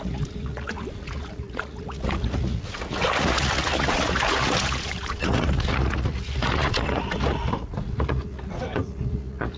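Wind on the microphone and water moving against a kayak hull, with scattered sharp clicks and knocks of gear being handled in the kayak. A faint steady hum runs underneath.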